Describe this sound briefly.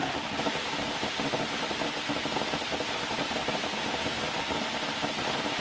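An insulation blowing machine runs, pushing loose chopped wheat straw through a hose into a wall cavity: a steady rush of air and fibre over a humming blower.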